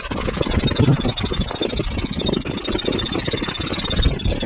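Foot bellows pump inflating a PVC inflatable boat through a corrugated hose: a rush of air with a steady thin high whistle, starting suddenly.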